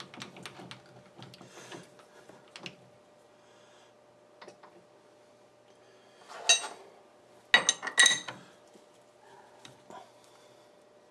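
Metal clicks and clinks from a stopped metal lathe as the carriage and tool post are moved up to the workpiece. There are two louder metallic clatters, with a ring to them, about six and a half and seven and a half seconds in.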